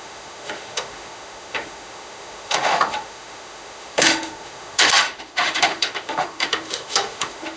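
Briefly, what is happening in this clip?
Metal parts and hand tools clinking and knocking on a rototiller's pulley bracket.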